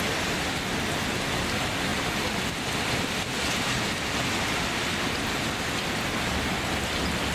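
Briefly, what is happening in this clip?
Steady, loud rain: an even hiss that keeps going without a break.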